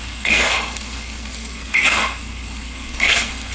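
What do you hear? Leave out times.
Noodles sizzling in a large hot wok while a metal spatula scrapes and tosses them.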